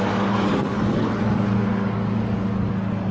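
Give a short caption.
Roadside outdoor noise.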